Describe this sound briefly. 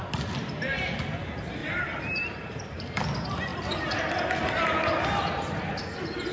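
Volleyball rally heard from the stands of a large hall: several sharp smacks of the ball being served, passed and hit, over steady crowd chatter and shouts.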